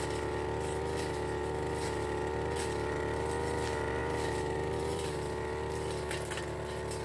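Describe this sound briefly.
Backpack brush cutter running at high speed as it cuts grass and weeds, its engine pitch wavering slightly under the load, with occasional sharp clicks.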